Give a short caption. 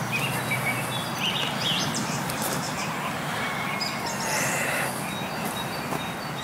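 Small birds chirping and whistling over a steady background hiss.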